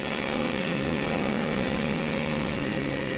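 Honda CRF300L's single-cylinder engine running under way, with wind noise over it. Its note drops a little about half a second in, then holds steady.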